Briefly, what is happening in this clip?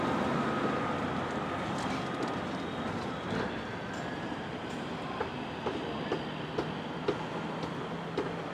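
Semi-truck pulling an empty dump trailer driving past, engine and trailer rumbling and rattling, fading as it moves off.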